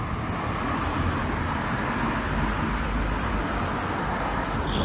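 Road traffic: the steady rush of passing motor vehicles, building a little over the first second and then holding.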